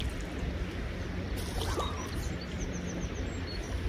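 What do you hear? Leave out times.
Steady outdoor noise of a flowing river with low, gusty rumble from wind, and a few faint bird calls.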